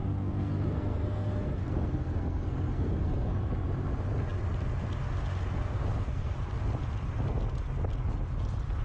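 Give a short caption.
Heavy wind buffeting on the microphone of a camera riding on a moving motorcycle.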